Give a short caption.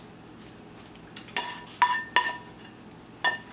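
A kitchen utensil clinking against a dish.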